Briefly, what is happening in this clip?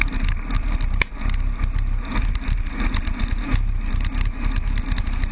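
Mountain bike rolling fast down a gravel track, picked up by a bike-mounted action camera: a steady deep wind-and-road rumble with scattered clicks and rattles of the tyres and bike over loose stones.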